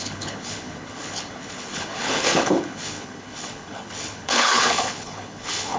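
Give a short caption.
Handling noises from a CRT television's main circuit board being unplugged and slid out of its chassis: rubbing and light clatter.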